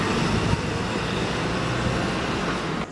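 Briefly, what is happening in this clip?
City street traffic dominated by buses: a hybrid double-decker bus passes close and pulls away, its engine and tyres loud.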